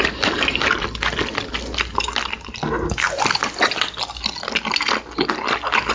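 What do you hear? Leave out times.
Close-miked eating sounds: wet chewing and liquid sounds of beef short rib soup and glass noodles picked up with chopsticks, with irregular crunches and clicks throughout.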